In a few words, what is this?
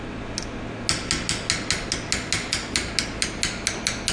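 hammer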